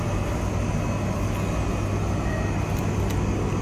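Steady low hum and faint hiss of a store's background noise, with no distinct event.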